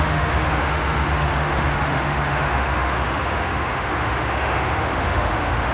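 Steady, uneven low rumble of wind buffeting the microphone outdoors, over an even background hiss.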